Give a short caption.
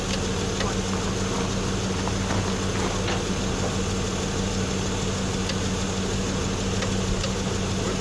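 4x4 truck engine idling steadily, with occasional light clicks over it.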